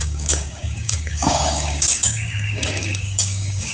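Scattered small clicks and rustles of hands handling a freshly caught snakehead fish, over a steady low hum.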